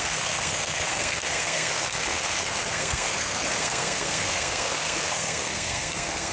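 Shallow mountain river running steadily over rocks and gravel, a constant rushing of water.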